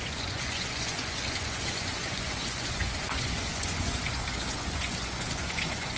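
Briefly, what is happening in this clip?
Steady rain falling on wet concrete walkways and puddles: an even hiss dotted with sharp taps of single drops landing close by.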